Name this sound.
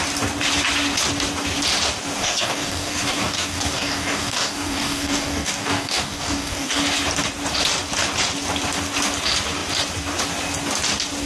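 fish landing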